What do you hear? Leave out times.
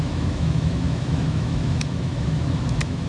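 A steady low background hum.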